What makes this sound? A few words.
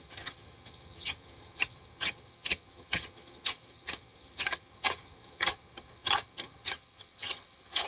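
slime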